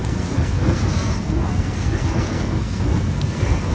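Wind buffeting a chest-mounted GoPro's microphone: a steady low rumble with a fluctuating noisy hiss over it.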